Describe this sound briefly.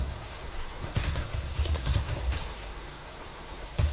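Typing on a computer keyboard: a short run of separate key clicks as a command is typed and entered.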